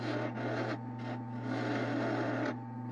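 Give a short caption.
Wood lathe running with a steady motor hum while a tool works the spinning Osage orange wood in short passes that start and stop.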